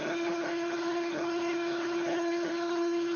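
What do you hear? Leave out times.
Hoover Turbopower U1060 upright vacuum cleaner switched on: its motor spins up within a moment to a loud, steady howl with one strong held tone. The machine is due a service, with a cooling fan that needs cleaning and bearings that need oil.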